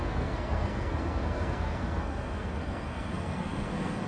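A train of yellow Union Pacific passenger cars rolling past at close range: a steady rumble of steel wheels on rail.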